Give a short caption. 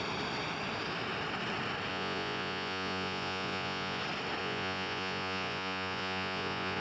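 Gas blowtorch burning steadily with a continuous rushing noise.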